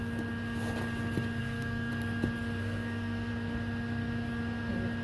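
Steady electrical hum made of several steady tones, with a couple of faint knocks in the first half.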